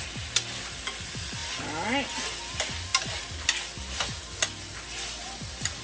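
Home-fry potatoes sizzling in oil in an enamelled skillet while a spatula stirs them, with frequent sharp clicks and scrapes of the utensil against the pan, about one or two a second.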